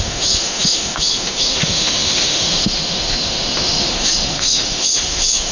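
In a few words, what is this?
cicada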